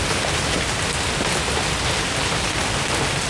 Münsing, Deutschland - Münsing - rain and church bell at night
Münsing - rain and church bell. [I used the Hi-MD recorder Sony MZ-NH900 with external microphone Beyerdynamic MCE 82]
Münsing, Germany, 14 May